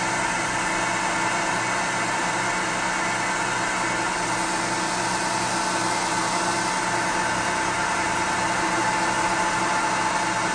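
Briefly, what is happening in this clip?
Knee mill spindle running in back gear, a 1 inch end mill slowly plunging into a metal plate to cut a bushing relief. It is a steady machine noise with a constant whine, unchanged throughout.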